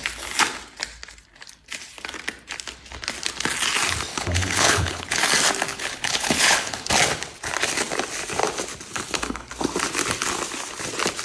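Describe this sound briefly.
Padded paper mailer envelope being handled and torn open by hand: irregular crinkling, crumpling and tearing of paper and padding.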